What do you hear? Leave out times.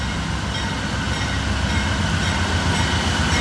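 GE Dash 9-44CW diesel locomotive leading a freight train on approach, its engine and wheels growing steadily louder as it nears.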